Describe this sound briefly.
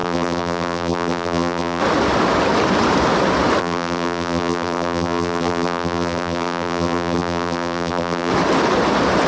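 Mountain stream flowing, a steady rush of water.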